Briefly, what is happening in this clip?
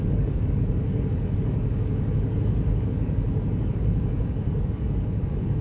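Straight-piped Detroit Diesel Series 60 engine of a Peterbilt 379 running steadily at highway cruise, a constant low drone heard from inside the cab along with road noise.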